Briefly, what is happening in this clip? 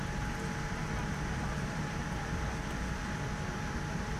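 Steady cabin noise inside a Boeing 787-9 airliner moving on the ground: a constant rumble of air and machinery with a faint steady whine.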